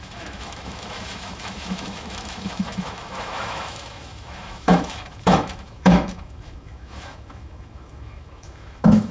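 Grape pomace sliding and rustling out of a tipped container into a copper pot, then four heavy thuds, three in quick succession about half a second apart and a fourth a few seconds later, as the emptied container is knocked to free the last of the pomace.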